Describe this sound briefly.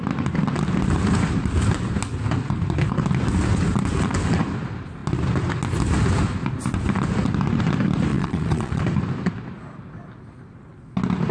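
Fireworks display going off in a dense, continuous barrage of bangs and crackling.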